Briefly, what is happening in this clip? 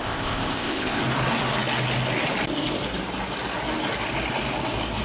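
LEGO trains running on plastic track.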